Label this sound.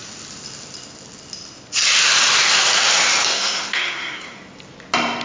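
tempering sizzle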